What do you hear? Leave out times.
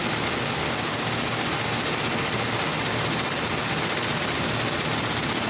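A fast prototype powerboat running on its twin Scania 12-litre six-cylinder diesels: a loud, steady, dense rush of engine, water and wind noise.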